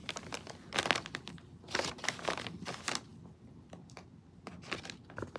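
Brown paper bag crinkling and rustling under a cat as it shifts and paws on it, in three bursts with short pauses between.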